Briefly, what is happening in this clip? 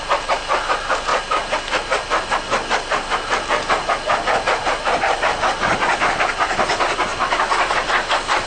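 Steam locomotive working hard, its exhaust chuffing in a fast, even rhythm as it approaches.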